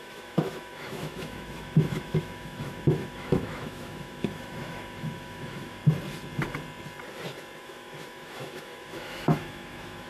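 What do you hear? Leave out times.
Dough being kneaded by hand on a floured mat.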